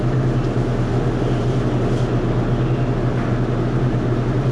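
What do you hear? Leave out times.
Steady mechanical hum of a refrigerated grocery display case's fan and motor, picked up close from inside the case.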